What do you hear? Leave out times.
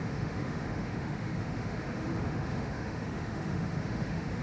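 Steady road noise of a moving car heard from inside its cabin: engine and tyre rumble.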